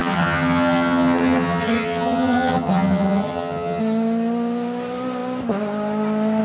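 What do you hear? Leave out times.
Rally car engine at full throttle.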